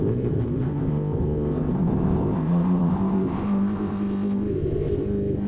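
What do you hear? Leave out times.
Kawasaki ZX-10R's inline-four engine pulling hard under acceleration, its pitch rising slowly and evenly with no gear change, inside a road tunnel.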